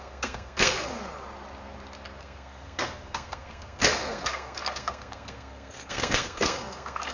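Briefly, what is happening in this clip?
Irregular metallic clanks and clicks of hand tools working on an automatic transmission on a workbench, some knocks leaving a short ringing, over a steady low hum.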